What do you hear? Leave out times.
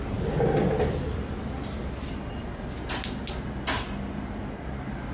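Handling and switching of a small flashlight.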